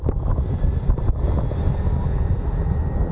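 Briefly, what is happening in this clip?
Road traffic at a crossing: passing car engines with a rising and falling pitch.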